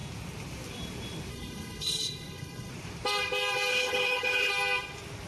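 Car horn sounding: a brief toot about two seconds in, then a steady blast of nearly two seconds with two close notes sounding together, over a steady low rumble.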